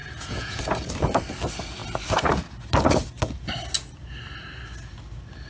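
Stiff paper game cards being handled and swapped: rustling and sliding, with a few sharper snaps about two and a half to three and a half seconds in, then only faint handling.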